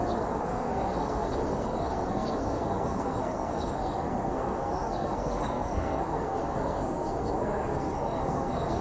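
Steady rushing noise with faint, scattered bird chirps above it.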